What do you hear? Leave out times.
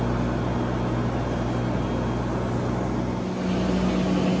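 Steady low hum of aquarium water-circulation equipment with an even wash of water noise, heard through a camera held under the water in the tank.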